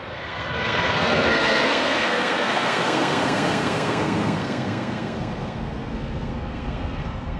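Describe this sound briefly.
Airbus A330-300's Rolls-Royce Trent 700 turbofans at takeoff thrust as the airliner lifts off and climbs away.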